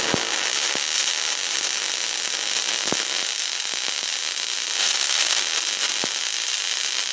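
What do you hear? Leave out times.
MIG welding arc from a Millermatic 350P, a steady crackling hiss as a bead is run at 19 volts and 200 inches per minute wire feed on quarter-inch steel.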